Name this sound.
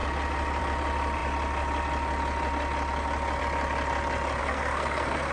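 diesel engine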